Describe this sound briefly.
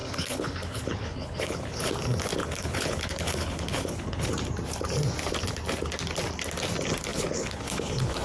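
An American Pit Bull Terrier licking peanut butter off a plastic bag, the plastic crinkling with irregular small clicks under her tongue.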